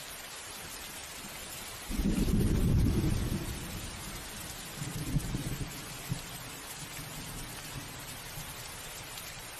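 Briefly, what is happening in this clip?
Thunderstorm.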